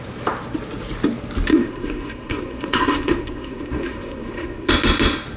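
Silicone spoon stirring wet sautéed mushrooms and spinach in a stainless steel Instant Pot inner pot: soft scrapes and squelches, then a quick run of louder knocks about five seconds in.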